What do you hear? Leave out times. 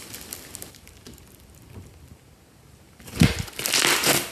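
Hands kneading, pressing and stretching a large mass of fluffy slime mixed with clay and beads: irregular runs of sticky crackling and small clicks, broken by two short quiet pauses.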